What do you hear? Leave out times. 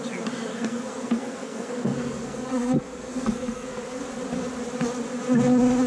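Steady buzzing hum of many honeybees in flight around hives being opened and moved, bees disturbed enough to be stinging. A few knocks of hive equipment being handled cut through it.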